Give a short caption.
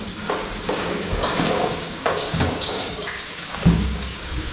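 Irregular metallic clinks and knocks of rappelling gear (carabiners and descender) and rope handling during a descent on rope.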